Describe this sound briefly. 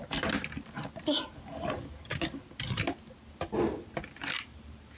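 Plastic LEGO pieces of a Hulkbuster model clicking, tapping and knocking as they are handled and fitted together, in irregular bursts.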